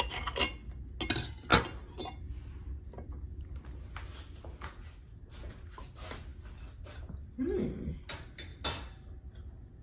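Steel knife and fork scraping and clinking against a plate as a sausage is cut, with several sharp clinks in the first two seconds. Faint clicks follow, then a few more clinks near the end.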